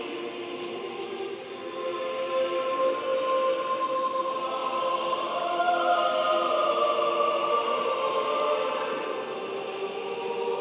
Исаакиевская пл., Санкт-Петербург, Россия - Christmas in St. Isaacs Cathedral
Christmas in St. Isaac's Cathedral
Sankt-Peterburg, Russia